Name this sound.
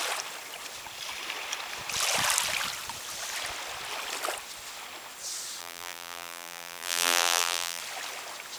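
lake waves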